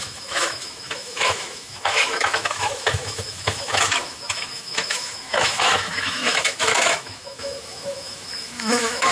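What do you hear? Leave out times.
Screwdriver turning out the screws that hold an LED board in a plastic ceiling-light housing: irregular short scrapes and clicks.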